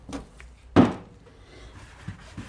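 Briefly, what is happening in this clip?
A few sharp clacks of greasy metal hammer-drill parts being handled and set down on a wooden table.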